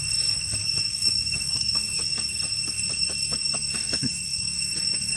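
A steady high-pitched insect drone with a low rumble underneath and scattered faint clicks, about three or four a second.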